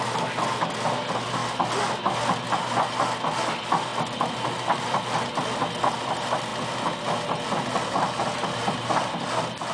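FPS Hurricane pallet stretch wrapper running, its turntable turning and film carriage climbing while stretch film is pulled off the roll around the load: a steady motor hum with a rapid run of small clicks and crackles.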